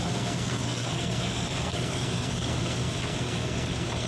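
Pancake batter frying on a flat-top griddle: a steady sizzle with a low, even hum underneath.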